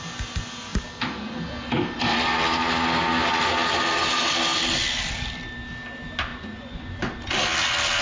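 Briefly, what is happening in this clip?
Small handheld power tool run against the sheet metal at the car's fender in three bursts.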